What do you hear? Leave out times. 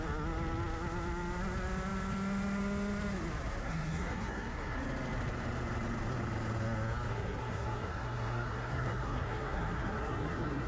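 Two-stroke 125cc Rotax Max Junior kart engine at racing speed, its revs climbing in long rising sweeps and dropping sharply off the throttle several times, over steady wind and track noise.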